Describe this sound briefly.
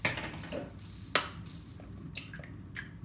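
Eggshells being cracked with a knife blade: a series of sharp clicks and taps.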